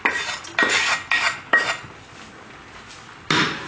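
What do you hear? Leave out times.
A wooden spatula scraping and knocking against a non-stick frying pan and a stainless steel pot as fried beetroot-and-vegetable mix is scraped into borscht.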